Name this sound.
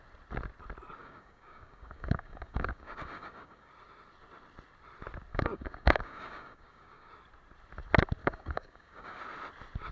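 sea water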